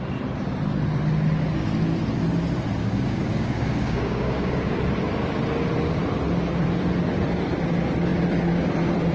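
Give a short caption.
Steady road traffic noise, with the low hum of a running motor vehicle engine.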